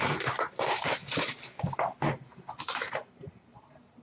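Trading card pack wrapper being torn open and crinkled by hand: a quick run of crackling rustles that stops after about three seconds.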